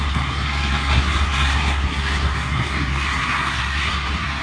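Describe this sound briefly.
A passing motor vehicle.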